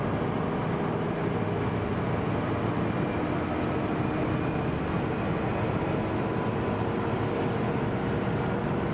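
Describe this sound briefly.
A moving bus heard from inside the cab at the front, its engine and road noise making a steady, loud drone without a break.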